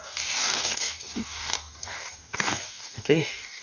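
Leaves, stems and vines rustling and snapping as a gourd is pulled free and handled, with a few short sharp clicks.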